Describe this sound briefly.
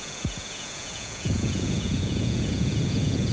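Crickets chirping steadily in a high, pulsing chorus.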